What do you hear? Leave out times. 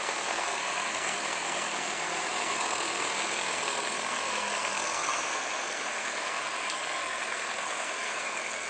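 John Deere 6430 Premium tractor's six-cylinder turbo-diesel engine working steadily under load while pulling a four-furrow reversible plough through the soil.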